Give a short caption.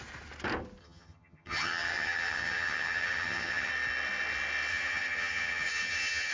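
A few clicks and knocks.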